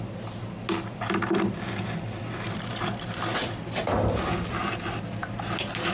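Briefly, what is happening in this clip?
Handling noise: scattered knocks, clicks and rubbing of objects being handled.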